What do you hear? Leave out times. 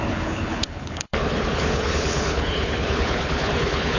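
Steady low outdoor rumble of distant traffic, with a few faint high chirps now and then.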